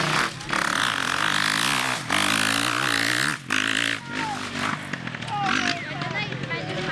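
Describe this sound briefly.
Motocross dirt bikes riding a dirt track, their engines revving up and down as they accelerate and shift. A voice can be heard over the engines.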